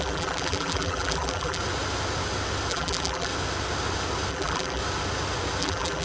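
Dodge Ram van's engine idling steadily, heard close up with the hood open, while its leaking radiator is topped up with water and the engine runs to bleed the air out.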